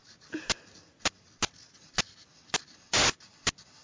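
Pencil tapping and scratching on paper right next to the microphone: sharp clicks about twice a second, with one longer scratching stroke about three seconds in.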